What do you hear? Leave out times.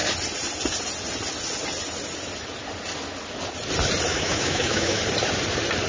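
Steady high hiss of outdoor ambience with a few faint knocks.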